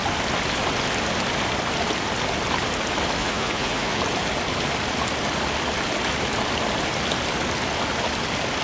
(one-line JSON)
{"title": "Black Apple Creek, Bentonville, Arkansas, USA - Black Apple Creek", "date": "2022-04-23 14:11:00", "description": "Recording of Black Apple Creek and two mountain bikes crossing creek where trail passes through it.", "latitude": "36.39", "longitude": "-94.21", "altitude": "386", "timezone": "America/Chicago"}